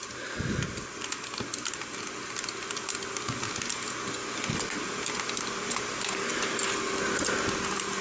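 Plastic parts of an Ocular Max Terraegis transforming-robot figure clicking and rubbing as hands press and pry sections apart: scattered light ticks at an uneven pace, with a couple of duller knocks.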